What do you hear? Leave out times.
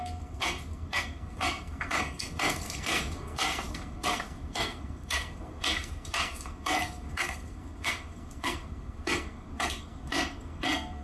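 A metal tool repeatedly striking and chipping at ice on paving.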